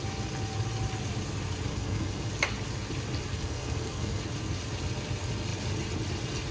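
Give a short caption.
Chicken, tomatoes and yogurt sizzling steadily in a karahi over a gas flame.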